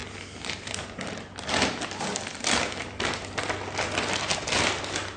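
Clear plastic zip bag crinkling and rustling in bursts as a small adapter box is handled and pulled out of it; the crinkling stops just before the end.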